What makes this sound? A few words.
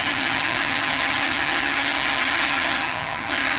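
steam locomotive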